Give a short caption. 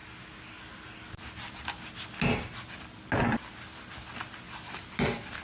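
A spatula knocking and scraping against a nonstick frying pan while chicken pieces are tossed through a sticky, bubbling glaze.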